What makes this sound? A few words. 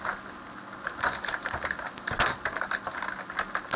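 keyboard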